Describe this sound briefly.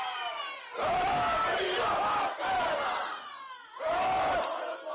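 Many voices calling out together in ceremonial Māori calling and wailing, with long falling calls.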